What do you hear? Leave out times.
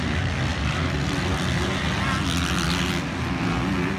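Motocross dirt bike engines revving on the track, the pitch rising and falling.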